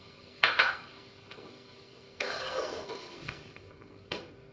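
A metal ladle clinking against a metal kadai twice, about a second in and again near the end, with a second or so of stirring through simmering curry in the middle.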